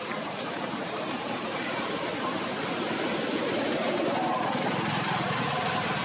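An insect chirping in a steady high-pitched pulse, about three chirps a second, over a constant background hiss. A louder low sound swells up and fades away about three and a half to five and a half seconds in.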